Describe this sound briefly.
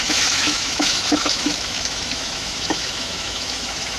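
Paneer cubes frying in hot oil in a nonstick kadai, with a steady sizzle.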